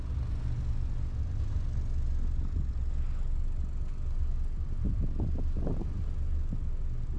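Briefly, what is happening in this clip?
Wind buffeting the microphone in a steady low rumble, over the hum of cars idling in stopped traffic on a snow-covered road.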